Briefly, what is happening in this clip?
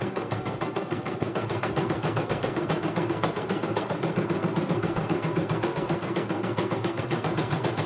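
CNY E900 computerised embroidery machine stitching a design: a fast, steady run of needle strokes as the hoop carriage shifts the fabric.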